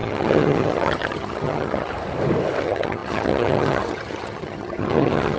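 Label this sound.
boat hull water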